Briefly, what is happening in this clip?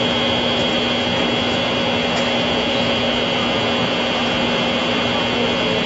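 Steady electrical hum with a thin high whine over it and a few faint ticks.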